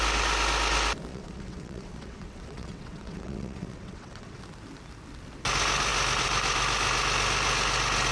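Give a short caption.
A vehicle engine idling with a steady low hum, in segments that cut off and start abruptly.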